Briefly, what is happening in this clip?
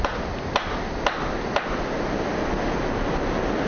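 Steady rushing noise of wind and sea surf on an open beach.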